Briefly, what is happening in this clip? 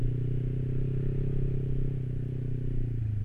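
Yamaha 155 cc single-cylinder scooter engine running under way on a rough dirt lane.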